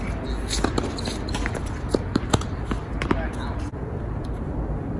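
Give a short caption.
Tennis ball struck by rackets and bouncing on a hard court.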